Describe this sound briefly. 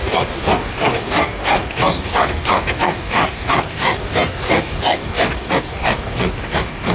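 Steam locomotive working a heavy freight train.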